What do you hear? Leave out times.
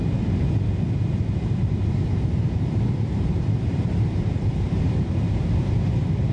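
Cabin noise of a Boeing 777-300ER on final approach, heard at a window seat beside the wing: a steady low rumble of its GE90 turbofan engines and the airflow.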